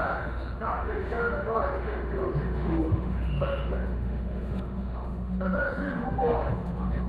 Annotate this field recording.
Protest, University students gathered to protest the government, Occupied Executive Yuan, Binaural recordings